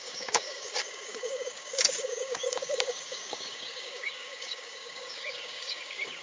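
Male black grouse bubbling at the lek, a rolling, pulsing coo that is loudest from about one to three seconds in, then fainter. Other birds chirp higher up, and a sharp click comes about half a second in, with a few fainter ones after.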